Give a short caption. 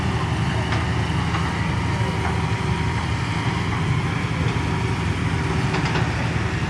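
Steady low engine hum, unchanging in pitch and level.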